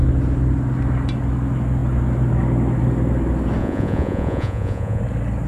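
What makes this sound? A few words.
engine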